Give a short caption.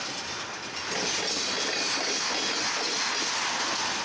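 Freight train cars (covered hoppers and tank cars) rolling past at close range, their wheels clattering over the rail joints.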